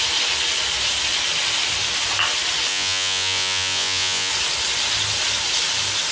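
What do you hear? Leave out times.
Pork for sisig sizzling steadily in hot oil in a wok.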